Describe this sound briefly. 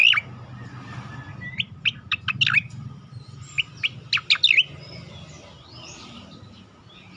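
Striated grassbird (cica koreng) singing.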